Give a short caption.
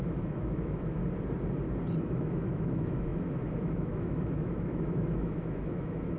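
Steady low drone of a moving car heard from inside the cabin: engine and tyres running on asphalt, holding an even level throughout.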